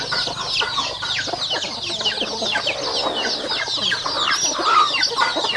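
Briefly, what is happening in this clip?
A flock of chickens: many young chicks peep constantly in a high chorus, while adult hens cluck now and then.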